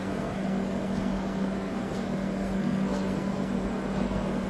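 Steady background hum with one constant low tone under an even hiss.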